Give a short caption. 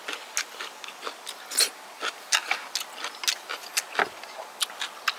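Close-up eating sounds.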